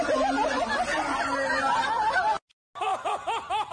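A man's voice singing and laughing in a wavering way over audience noise, cut off suddenly about two and a half seconds in. After a brief gap, a gull calls: a fast run of rising-and-falling yelping notes, about five a second.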